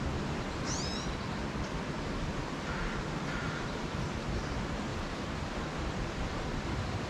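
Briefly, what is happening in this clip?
Small songbirds at a feeder giving a few short, high chirps, each a quick downward sweep.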